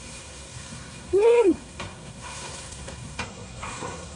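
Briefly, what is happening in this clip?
Spatchcocked chicken sizzling on a hot charcoal grill grate, a steady hiss with crackling.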